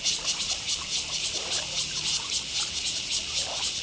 里瓏里, Guanshan Township - Cicadas and streams
Cicadas sound, Traffic Sound, The sound of water, Streams waterway, Very hot weather
Zoom H2n MS+ XY
7 September 2014, ~12:00